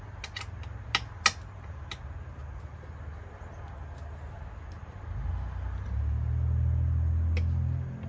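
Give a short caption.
Scattered sharp clicks and taps of metal hardware being worked by hand while a plate is fitted with bolts.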